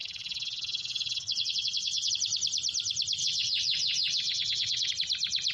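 A high, rapidly pulsing insect buzz, cicada-like, that grows louder with more distinct pulses about a second in.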